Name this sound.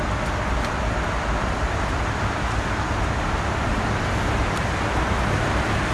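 ambient noise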